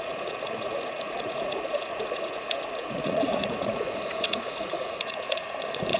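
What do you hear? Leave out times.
Underwater sound heard through a diver's camera housing.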